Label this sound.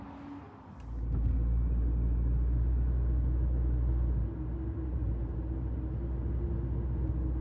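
car interior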